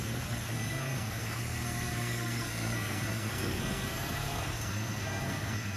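RC hovercraft's HP server fans running loud, with a steady whine and a low hum, their pitch rising and falling again and again as the throttle is worked.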